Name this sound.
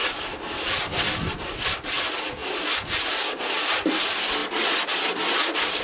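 hand sanding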